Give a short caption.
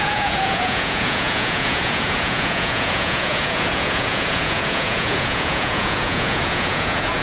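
Steady loud rush of water from a FlowRider surf simulator, its pumped sheet of water flowing up the wave ramp. Voices cut through it.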